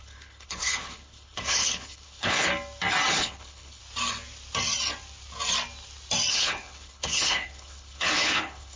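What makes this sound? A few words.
spatula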